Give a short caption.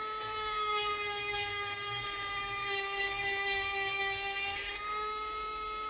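Milwaukee M12 cordless rotary tool running at high speed with a steady high-pitched whine while sharpening a chainsaw chain.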